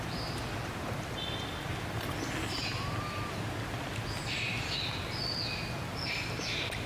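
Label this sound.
outdoor ambience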